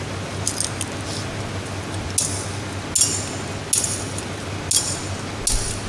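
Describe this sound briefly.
Metal thurible being swung to incense the Gospel book before it is read, its chains and bowl clinking.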